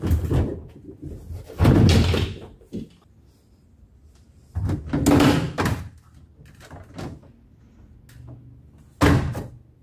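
Plastic top panel and folding lid of a top-loading washing machine being handled and knocked: three loud thunks, about one and a half seconds in, about five and a half seconds in and near the end, with softer rattles and rubbing between.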